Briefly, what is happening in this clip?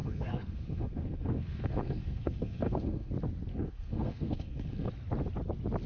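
Wind buffeting the microphone on a small fishing boat at sea, with the sea washing against the hull and many short knocks and clicks from the boat and the handline being worked.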